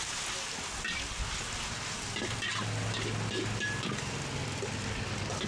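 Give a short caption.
Food sizzling in a hot steel wok while a metal ladle stirs and scrapes it.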